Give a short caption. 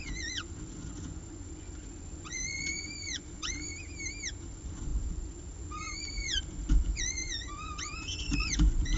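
Downy peregrine falcon chicks giving begging calls while being fed: short high cheeps that rise and fall, in quick runs of two to four, repeated throughout, with occasional low thumps as the adult tears at prey on the gravel.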